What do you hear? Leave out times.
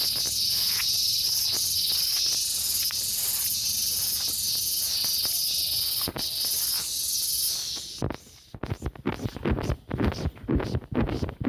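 Garengpung cicada singing a loud, steady high buzz over footsteps in grass.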